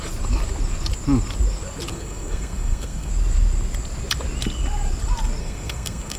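Eating by hand from ceramic bowls: scattered small clicks of fingers and a spoon against the bowls, with chewing, over a steady high-pitched insect drone.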